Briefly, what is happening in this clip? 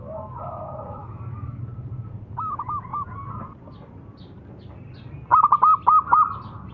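Zebra dove (perkutut) cooing.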